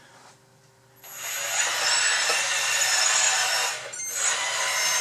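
Electric motors and gearing of a 1:14 Kabolite K966 hydraulic RC wheel loader whirring loudly as it drives. The whir starts about a second in and briefly drops off about four seconds in.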